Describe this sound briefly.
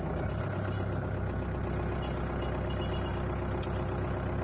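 Compact tractor engine running at a steady speed while the tractor is driven, heard up close from the driver's seat.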